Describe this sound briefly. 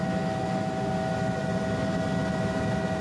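Helicopter running, heard from inside the cockpit: a dense, steady engine and rotor drone under several steady high whining tones.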